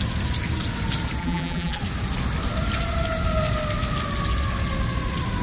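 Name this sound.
siren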